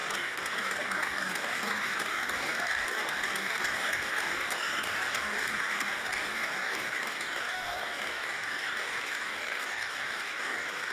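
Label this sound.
applause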